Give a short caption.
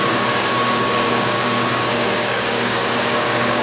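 Steady machine hum and hiss, with a faint high whine and a few faint ticks.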